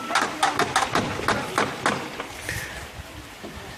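A quick, irregular series of sharp taps, about ten in the first two seconds, then quieter background.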